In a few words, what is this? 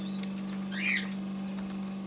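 dove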